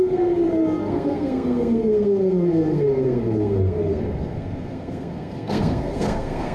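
VAL 208 rubber-tyred automated metro train pulling away: the traction electrics whine in several tones that glide steadily down and fade about four seconds in, over steady rolling noise. Two sharp knocks come about half a second apart near six seconds in.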